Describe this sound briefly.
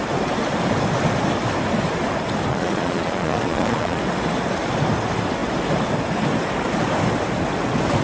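The Spöl, an Alpine river running high and muddy, rushing over rapids: a steady, unbroken wash of fast water.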